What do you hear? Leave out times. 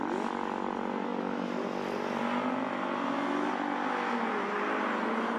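Small classic cars' engines revving hard through a tight cone course, the pitch rising and falling with each burst of throttle and lift.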